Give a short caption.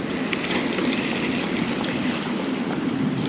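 Steady low rush of a creek flowing.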